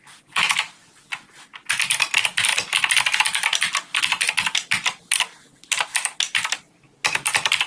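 Typing on a computer keyboard: quick runs of key clicks broken by short pauses, starting about half a second in.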